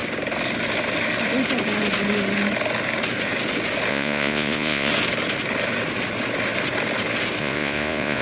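NYPD police helicopter lifting off and hovering low, its rotor and turbine noise running steadily. It is heard played back through a screen's speakers.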